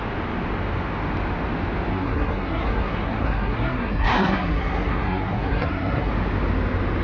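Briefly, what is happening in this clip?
Powder-coating booth's air extraction running with a steady rushing noise and low rumble.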